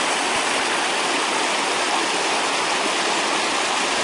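Snowmelt stream running down a rocky gully: a steady rush of flowing water, with one short click near the start.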